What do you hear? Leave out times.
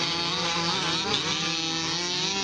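Several 1/5-scale RC trucks' small two-stroke gas engines running together, their pitches rising and falling and overlapping as the trucks accelerate and lift off through the corners, over one steady drone.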